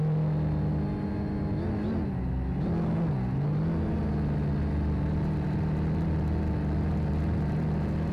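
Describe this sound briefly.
Quanum Nova quadcopter's motors and propellers buzzing in flight, heard loud and close from its onboard camera. The pitch holds steady, dipping and recovering briefly several times as the throttle changes.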